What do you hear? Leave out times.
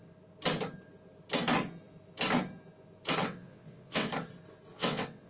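Synchronome electromechanical bell sequencer stepping: each relay pulse to its coil snaps the mechanism forward with a sharp mechanical clack.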